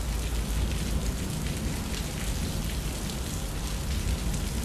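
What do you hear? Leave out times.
Steady rain falling and spattering on the hard concrete ground of a backyard during a thunderstorm.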